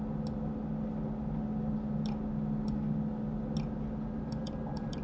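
Computer mouse's left button clicking, about seven short sharp clicks at irregular intervals, over a faint steady low hum.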